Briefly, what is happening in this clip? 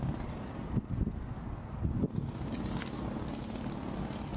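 Wind buffeting the microphone as a low, uneven rumble.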